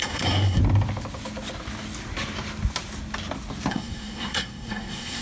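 Dorm room door lever knob and latch clicking as the door is opened, with a short low thud about a second in. Then faint scattered small clicks over a faint steady hum.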